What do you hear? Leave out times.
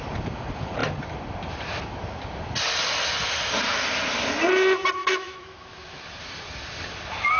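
Steam locomotive 6233 Duchess of Sutherland, an LMS Princess Coronation Pacific, moving slowly with loud bursts of steam hiss.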